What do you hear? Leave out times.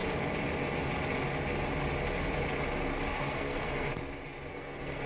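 Onboard engine sound of a Scania N94UD double-decker bus, from its five-cylinder 9-litre diesel.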